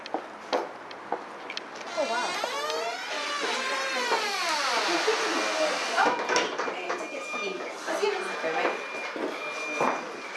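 Indistinct chatter of several people talking at once, no single voice clear, louder in the middle.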